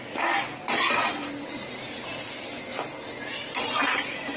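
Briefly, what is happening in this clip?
Metal spoon scraping and clinking against a steel kadhai and a steel plate as roasted broken wheat (dalia) is scooped out and tipped onto the plate.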